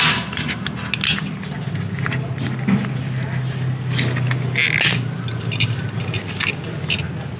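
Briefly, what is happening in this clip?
Utility knife scraping and cutting at electrical cable insulation, with scattered clicks and taps from handling the wires.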